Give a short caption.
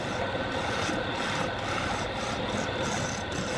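Wood lathe spinning a large wooden blank while a hand-held turning tool cuts into it, a continuous rough shearing noise as shavings tear off.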